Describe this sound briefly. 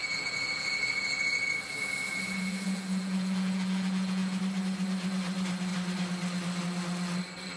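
Metal lathe running with a parting tool cutting into an aluminium bar, with a steady whine from the cut.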